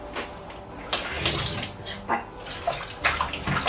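Water splashing and sloshing in a bowl as salted napa cabbage leaves are rinsed by hand, to wash out excess salt. The splashing starts about a second in and comes in uneven bursts.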